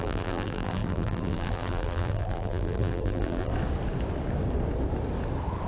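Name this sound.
wind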